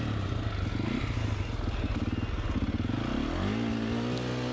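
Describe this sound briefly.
Enduro motorcycle engine revving up and down in repeated surges as the bike is worked up a rocky trail.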